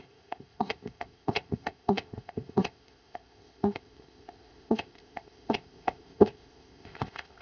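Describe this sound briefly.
Hand-squeezed vacuum pump clicking with each stroke as it draws air out of a mason jar.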